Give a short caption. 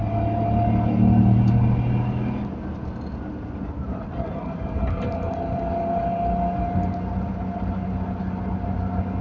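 Wartburg 311's three-cylinder two-stroke engine heard from inside the cabin while driving, pulling up in pitch as the car accelerates and dropping back at each gear change, with a thin rising whine alongside.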